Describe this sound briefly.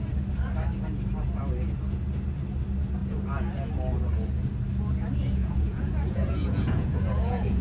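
KTMB Shuttle Tebrau train running, heard from inside the carriage: a steady low hum and rumble.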